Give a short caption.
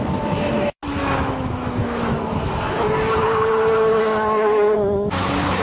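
Caparo T1's V8 engine revving hard under acceleration. Its pitch climbs and drops back again and again as it shifts up through the gears, across several clips joined by abrupt cuts.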